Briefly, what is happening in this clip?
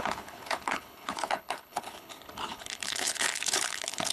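A cardboard advent calendar door being torn open.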